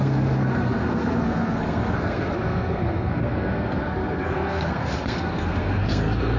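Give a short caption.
Steady city street traffic noise: vehicles running past, with no single sound standing out.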